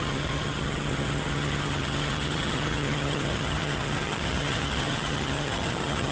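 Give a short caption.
Airflow rushing over the microphone of a camera riding on an electric 80-inch-wingspan RC Tiger Moth biplane in flight, with its electric motor and propeller running under the wind noise.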